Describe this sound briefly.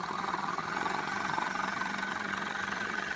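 Small electric jigsaw cutting a coin slot through a thin bamboo lid.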